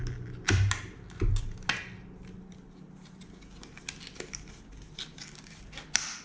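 Plastic blister pack being handled and turned in the hands: a run of small sharp plastic clicks and crackles, with a few louder knocks, one of them near the end as it is set down.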